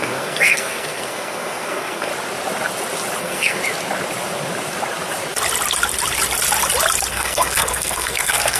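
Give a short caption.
River water flowing over shallows.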